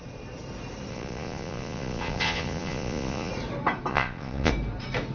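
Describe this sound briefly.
Background ambience fading in from silence.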